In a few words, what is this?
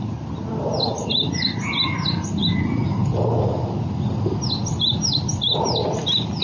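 bird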